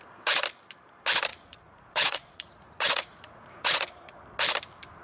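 LCT LTS-Keymod AK-pattern airsoft electric gun firing seven single semi-automatic shots, about one every 0.8 seconds. The hop-up is set to its middle position.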